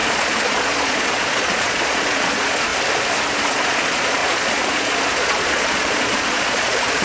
Orléans, fontaine Place d'Arc (bas gauche)
Fontaine en escalier à Place d'Arc, Orléans (45-France)
(bas gauche)